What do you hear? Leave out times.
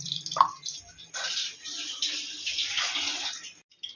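Hot oil sizzling and crackling in an iron kadai on a gas stove.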